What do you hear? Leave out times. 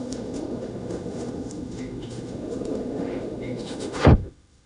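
Pet rabbit chewing a leafy green, a steady soft munching with small crisp crunches.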